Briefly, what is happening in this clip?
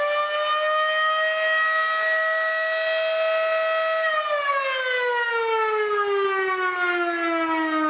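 Federal Signal electromechanical fire siren sounding the attack signal.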